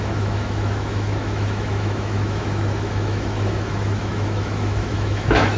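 Steady low electrical hum with hiss. A brief louder bump comes near the end as a cat in a snug anxiety vest topples over onto a wooden floor.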